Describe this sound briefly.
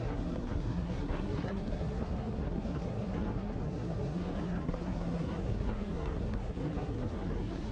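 Wind buffeting the microphone and water rushing past the hull of an iKon LX20 bass boat running flat out at about 70 mph, under a steady outboard drone.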